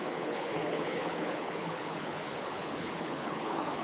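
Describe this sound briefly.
Crickets chirring in a steady, high-pitched trill.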